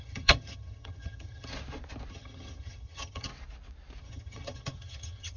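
Hands working at a truck's steering column and dash panel: a sharp click about two-thirds of half a second in, light clicking and rubbing, and a dull thump about four and a half seconds in.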